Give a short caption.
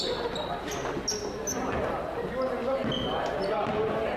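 Basketball bouncing on a hardwood gym floor, with short high sneaker squeaks and indistinct voices echoing in a large hall.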